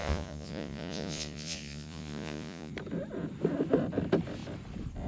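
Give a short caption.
Handling sounds of a spinning rod and reel, with scattered clicks and a busier patch of rattling as the reel is worked.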